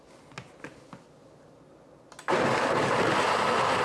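A few light clicks as the blender lid is pressed on, then about two and a half seconds in a countertop blender starts suddenly and runs loud, chopping tomatillos, serrano peppers and cilantro into green salsa.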